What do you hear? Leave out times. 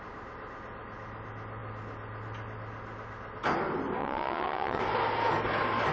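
Porsche Diesel Junior 108 tractor's single-cylinder air-cooled diesel engine starting.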